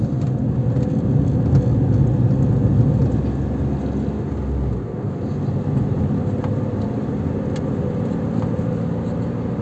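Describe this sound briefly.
Steady road noise of a car driving: tyres on the road and the engine running.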